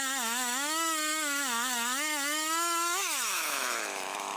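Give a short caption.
Husqvarna 440 two-stroke chainsaw at full throttle cutting through a log, its pitch wavering as the chain bites.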